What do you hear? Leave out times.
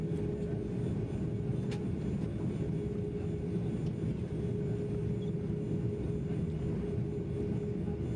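Cabin drone of an Airbus A340-600 taxiing, its four Rolls-Royce Trent 500 engines at low thrust: a steady low hum with a steady higher tone above it, unchanging in level.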